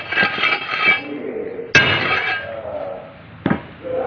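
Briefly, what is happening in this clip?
Hammer blows on a steel hexagonal paving-block mould, compacting the concrete mix packed inside.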